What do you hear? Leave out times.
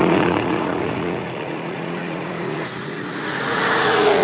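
GT race cars running at full throttle past the track.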